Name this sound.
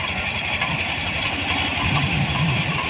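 train engine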